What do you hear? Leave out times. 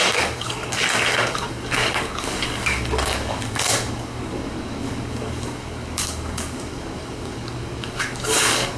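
Boiled crawfish shells cracking and snapping as they are peeled by hand, with chewing between, in irregular short clicks and crunches. A faint steady low hum runs underneath.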